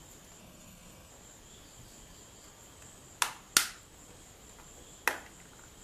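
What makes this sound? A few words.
phone cover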